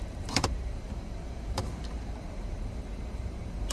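A few short plastic clicks, the loudest about half a second in, as the wiring connector latch on the back of a car radio head unit is pressed and worked loose, over a low background rumble.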